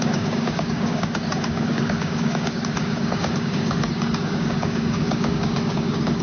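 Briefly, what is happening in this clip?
Small engine of a ride-on miniature railway train running steadily, with irregular light clicking and rattling from the wheels on the narrow-gauge track.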